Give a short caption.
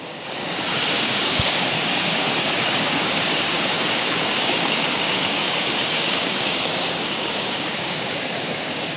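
Steady rush of a shallow rocky stream tumbling over stones.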